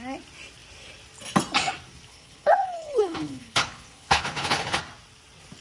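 Sharp clinks and knocks of a metal utensil against a stainless skillet and cutting board while diced vegetables are added to onions cooking in butter, with a faint sizzle underneath. Midway there is one drawn-out call that slides down in pitch.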